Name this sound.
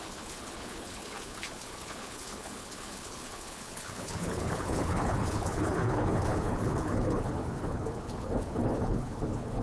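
thunderstorm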